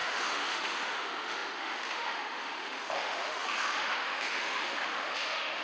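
Ice hockey play in a rink: skate blades scraping the ice with sticks and puck clacking, and a sharp hit about three seconds in.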